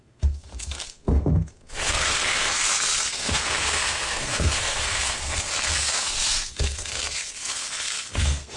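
Foil trading-card pack wrappers crinkling and tearing as they are handled and torn open, steady from about a second in, with a few dull knocks on the table.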